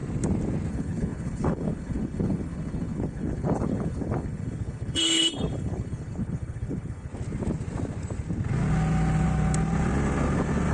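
TVS Ntorq scooter riding slowly, its engine and road noise running under wind on the microphone. A horn gives one short beep about halfway through, and about three-quarters of the way in the engine note grows louder and steadier.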